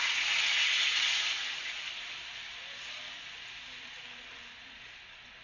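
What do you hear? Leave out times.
Water hitting hot oil in a wok of fried pork chops.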